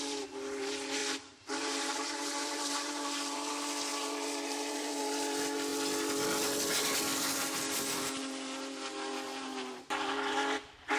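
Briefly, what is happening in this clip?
Steam chime whistle of Union Pacific Big Boy 4014 blowing long, steady chord blasts, broken by a few short gaps.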